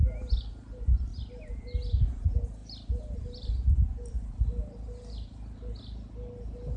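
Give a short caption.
Birds singing.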